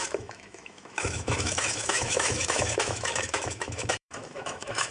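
Metal whisk stirring thick gachas (flour porridge) in a pan, rapid clicking and scraping against the pan's sides and bottom. The steady stirring keeps lumps from forming. It is quieter for about the first second, then runs fast and dense.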